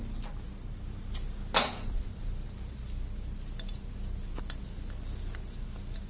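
Wooden craft stick stirring oil-absorbent granules into oily water in a glass beaker: scattered faint clicks and taps, with one sharper knock about one and a half seconds in, over a steady low hum.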